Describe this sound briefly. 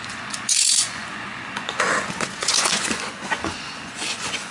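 A cardboard shipping box being handled and opened: irregular scraping, rustling and clicks of cardboard and packing.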